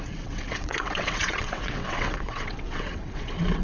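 A plastic mixing stick stirring casting plaster and water in a plastic bucket, with irregular scraping and small knocks against the bucket's sides as the lumps are worked out of the mix.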